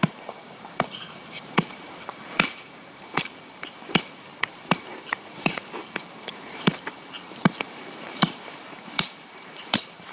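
A hatchet chopping down into the bottom of a hole dug in snow, about fifteen sharp, evenly spaced strikes a little under a second apart.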